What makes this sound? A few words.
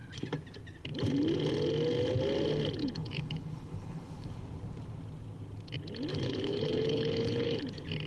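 tricycle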